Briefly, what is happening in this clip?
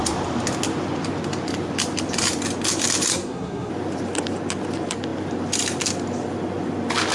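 Hand work on a tinplate model kit: scattered small clicks, taps and brief scrapes of metal parts and hand tools, in a few clusters, over a steady background hum.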